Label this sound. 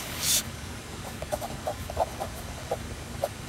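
paper and pen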